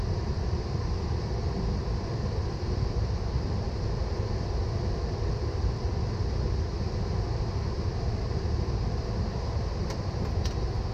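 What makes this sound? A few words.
airliner cockpit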